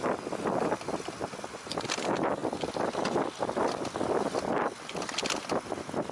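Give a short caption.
Wind buffeting the microphone while riding a bicycle, rising and falling unevenly, with frequent small knocks and rattles from the ride.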